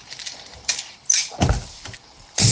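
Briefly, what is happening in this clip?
Light clicks and taps from handling a metal ball chain and small metal charms on a work table.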